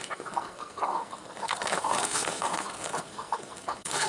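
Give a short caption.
Chukar partridges calling.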